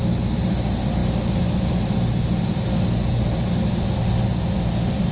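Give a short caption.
Steady drone of a Cessna 172's piston engine and propeller in cruise, heard inside the cabin, with an even pitch throughout.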